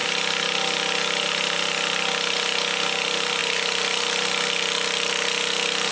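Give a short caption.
Garden tractor engines running steadily between pulls, a loud, even engine note that does not rev up or die away.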